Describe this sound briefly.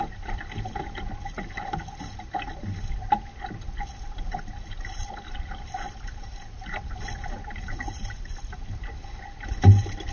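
Water lapping and splashing against the hull of a small SCAMP sailboat under sail.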